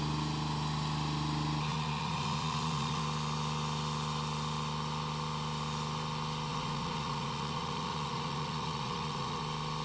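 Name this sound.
tractor engine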